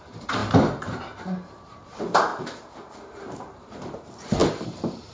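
Handling of a long pine timber rail against a plasterboard wall: three sharp wooden knocks spread over several seconds, with a few lighter knocks near the end.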